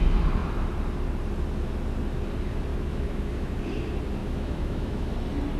Sound effects > Other
Hotel corridor atmosphere
Recorded in a hotel corridor on the Greek island of Syros. Faint, distant, echoey voices can be heard, as well as some distant, nondescript sounds. The Zoom H2essential recorder was used to record this sound.